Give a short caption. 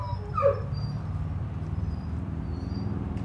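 Several dogs barking in short, sharp yips.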